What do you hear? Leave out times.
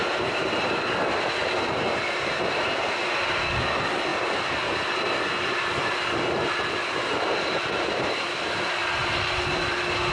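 Twin-engine Airbus A330 jet climbing away after takeoff, a dense engine rumble.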